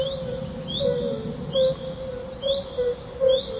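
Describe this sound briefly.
A songbird calling.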